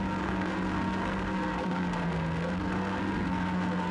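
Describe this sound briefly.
All-terrain vehicle engine running at a steady pitch while under way.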